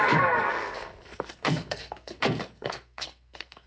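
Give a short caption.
A police car siren wails briefly.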